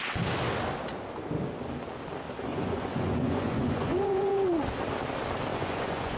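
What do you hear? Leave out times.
Steady, heavy rain.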